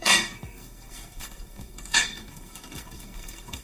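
Metal pole sections of a dance pole kit clinking and scraping as the pole is twisted and screwed together by hand. There are two sharper metallic clanks, one just after the start and one about two seconds in, with lighter ticks between.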